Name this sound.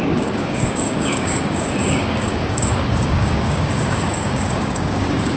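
rain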